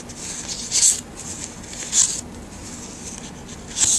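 Magic: The Gathering cards being flipped through by hand, each card slid off the stack with a short papery swish: three swishes, about a second in, about two seconds in and near the end.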